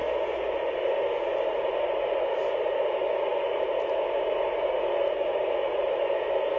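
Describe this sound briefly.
Steady radio static: the open-squelch hiss of an amateur transceiver tuned to the ISS voice repeater, with no station transmitting.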